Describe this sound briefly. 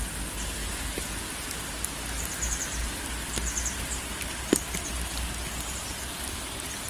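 Steady rain, an even hiss with scattered close drops ticking sharply.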